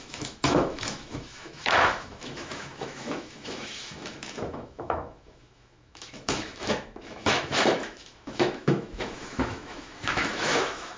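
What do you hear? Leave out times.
A large cardboard box being cut open and unpacked: irregular rustling, scraping and knocking as the tape is cut, the flaps are pulled open and the packing inside is handled, with a couple of short pauses.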